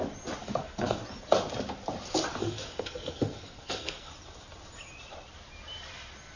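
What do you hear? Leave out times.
Horses' hooves clip-clopping.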